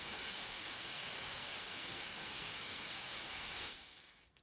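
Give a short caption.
Power drill running a cleaning wheel at a steady speed, a continuous hissing whir as it scrubs a small rusty lamp part.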